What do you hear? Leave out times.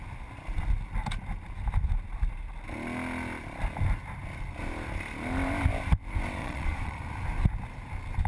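Yamaha WR450F single-cylinder four-stroke dirt bike engine under hard riding, its pitch rising and falling over and over as the throttle is worked, with a rumble of wind and ground noise on the helmet-mounted camera. There are a couple of sharp knocks.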